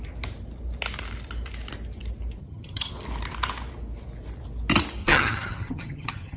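Cats crunching dry kibble: a run of small, crisp crunches and clicks, loudest about four and a half seconds in.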